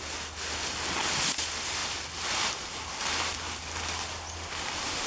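Rustling of cut grass and fallen leaves as a hand parts and rummages through them: a run of swishes, about one or two a second, over a steady low rumble.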